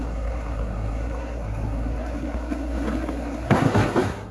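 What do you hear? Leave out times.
Bobcat S160 skid-steer loader's diesel engine running steadily as it carries chunks of firewood in its grapple.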